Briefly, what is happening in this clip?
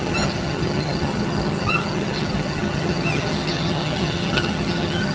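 Bonobos giving short, high-pitched calls, about eight brief arched notes scattered through, over a faint steady high insect-like tone and outdoor background noise.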